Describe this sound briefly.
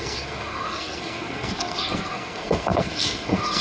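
Small birds chirping and twittering throughout over a faint steady hum.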